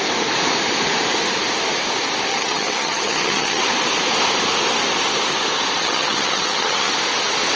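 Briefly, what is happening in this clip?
Ocean surf washing onto a rocky beach: a steady rush of breaking waves that swells and eases slowly.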